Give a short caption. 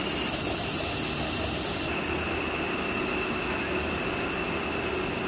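PP/PE thick-sheet extrusion line running.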